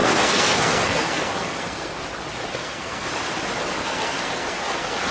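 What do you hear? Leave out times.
Ocean waves breaking on a beach.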